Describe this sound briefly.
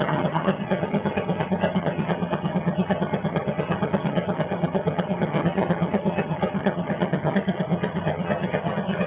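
Fairmont M-19 railroad motorcar's single-cylinder two-stroke engine running steadily while the car rolls along the track, a fast, even putt-putt of exhaust beats.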